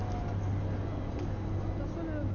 Rouen, France - Rouen station
A trip into the Rouen station, on a saturday afternoon, and taking the train to Paris.